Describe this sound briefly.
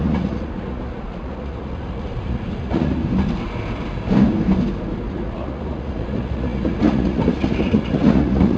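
East Coast Mark 4 passenger coaches rolling past along the platform, wheels clacking over rail joints in a repeated rhythm over a steady rumble, growing louder through the run.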